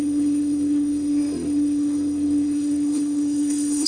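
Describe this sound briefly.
A steady, even hum at one low pitch.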